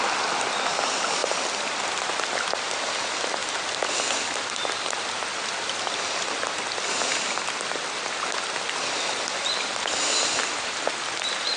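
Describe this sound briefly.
Steady rain falling on a lake's surface, with scattered sharp ticks of close drops throughout.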